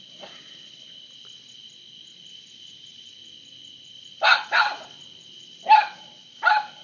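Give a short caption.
Small terrier barking at a cornered opossum.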